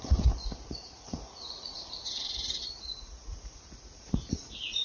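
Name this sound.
cat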